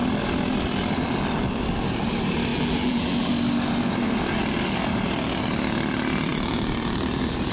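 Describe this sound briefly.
Several small dirt-track kart engines running together as the karts lap the dirt oval: a steady buzzing drone that swells as karts pass close.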